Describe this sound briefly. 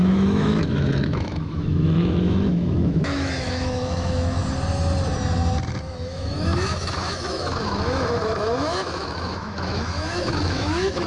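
High-revving drift car engines rising and falling in pitch as the cars are held in slides, with tyre squeal and screeching. The sound changes abruptly several times between separate passes.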